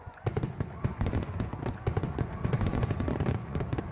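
Fireworks going off: a rapid, dense run of bangs and crackles that starts about half a second in.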